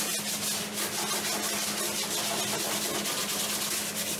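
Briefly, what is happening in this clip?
A gloved hand rubbing hard over the surface of a painted panel in quick back-and-forth strokes, a dense continuous scraping.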